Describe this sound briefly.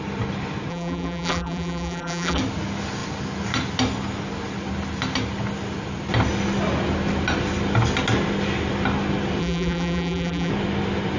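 A spatula tapping and scraping against a nonstick frying pan at irregular intervals as a paratha is pressed and turned, over a steady low hum.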